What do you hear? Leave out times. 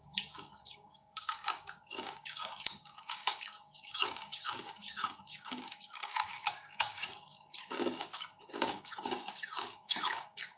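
Close-up eating of a frozen yellow fruit jelly: dense, irregular crackling and wet crunching as the icy jelly is bitten, chewed and squeezed, with squishy, dripping sounds.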